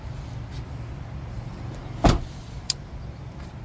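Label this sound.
car door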